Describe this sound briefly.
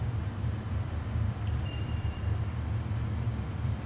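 A steady low rumbling hum with a hiss over it, unchanging throughout, like a machine or fan running in the background.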